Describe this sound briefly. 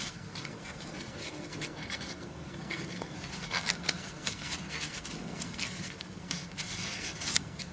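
Creased printer paper being pleated and pressed between fingers.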